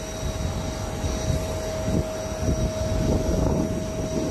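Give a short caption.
Airport apron noise around a parked airliner.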